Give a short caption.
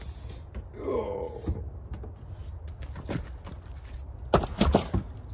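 Camp gear being unloaded and handled.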